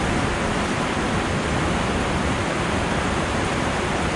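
Steady rushing noise of fast, turbulent river water flowing below a lock and dam.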